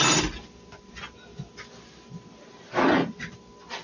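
A brief clink with a short ring of kitchenware being handled, then mostly quiet with a soft scrape or rustle about two and a half seconds in.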